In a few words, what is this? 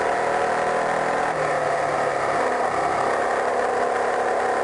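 race car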